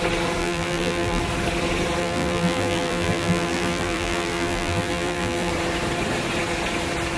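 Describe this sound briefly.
Paramotor engine and propeller running steadily in flight with a constant drone, with air rushing over the microphone.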